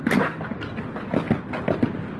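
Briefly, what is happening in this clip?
Aggressive inline skates knocking against a concrete ledge and skatepark ground.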